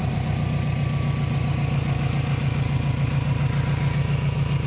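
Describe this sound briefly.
2001 Subaru Forester's turbocharged 2.0-litre flat-four idling steadily with an even, fast pulse.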